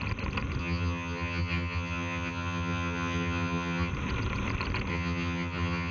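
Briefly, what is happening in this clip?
Bandolero race car's Briggs & Stratton V-twin engine running steadily at speed, heard from an onboard camera on the car.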